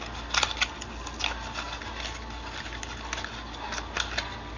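Hot Wheels blister pack torn open by hand: the cardboard backing ripping and the plastic bubble crackling as the die-cast car is worked out. Irregular short crackles and snaps, a cluster about half a second in and another around four seconds.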